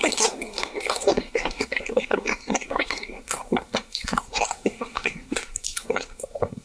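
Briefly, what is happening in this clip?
Close-miked biting and chewing of a Baskin-Robbins ice jeolpyeon, a frozen rice cake filled with red-bean ice cream: a dense, irregular run of quick mouth clicks and crackles.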